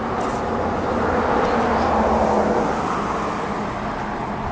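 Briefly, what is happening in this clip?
A road vehicle passing by.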